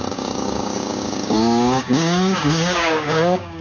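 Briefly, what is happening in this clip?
Yamaha YZ125 two-stroke single-cylinder dirt bike running at a steady pitch.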